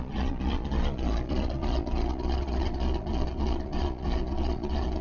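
C7 Corvette Z06's supercharged 6.2-litre LT4 V8 idling through its exhaust with a choppy lope from a Stage 2 camshaft, its note swelling and dipping about twice a second.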